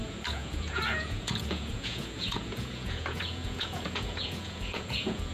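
Raw chicken pieces being put into a stainless steel pot, with about five sharp knocks against the metal, roughly one a second.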